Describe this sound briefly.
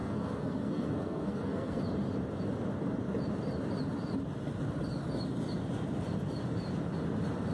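Autorack freight cars rolling past on the rails: a steady rumble of wheels on track.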